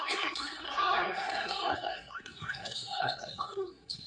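A basketball bouncing several times on a hardwood gym floor as it is dribbled, among the voices of players and spectators in a large, echoing gym.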